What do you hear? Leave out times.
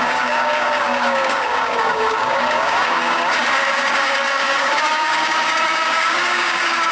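Electric motorcycle motor driving the lifted rear wheel through its chain: a whine whose pitch rises and falls with the throttle, over chain rattle.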